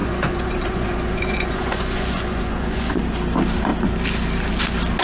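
Scattered light clicks and knocks from a tow strap being fitted to a car's rear tow point, over a low steady hum.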